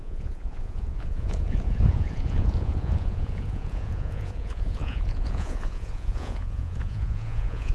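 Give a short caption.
Wind buffeting an action camera's microphone on a kayak.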